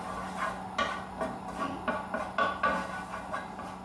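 Cookware clattering: about ten sharp metal clinks and knocks of utensils and lids against pots and pans on the stove, the loudest two a little past the middle.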